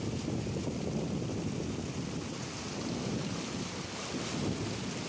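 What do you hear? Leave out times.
Steady rushing of water over rocks.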